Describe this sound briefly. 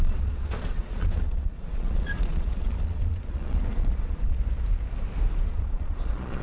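Road traffic going by, with wind rumbling on the microphone.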